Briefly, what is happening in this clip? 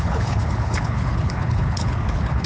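A black goldendoodle playing close by on grass: faint jingling and scattered light ticks over a steady low rumble.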